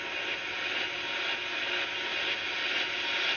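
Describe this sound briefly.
Noise riser effect playing from FL Studio Mobile: a filtered, reverb-soaked white-noise hiss that swells steadily louder, a build-up for a DJ remix.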